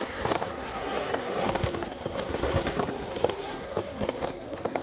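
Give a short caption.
Vacuum cleaner running through a crevice tool, crunching up a heap of confetti and glitter debris from carpet, with dense crackling and rattling as the bits are sucked up the wand.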